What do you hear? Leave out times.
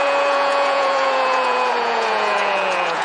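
A football commentator's long drawn-out goal shout.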